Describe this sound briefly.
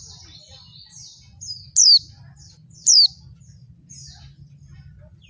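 Female white-eye (pleci) calling.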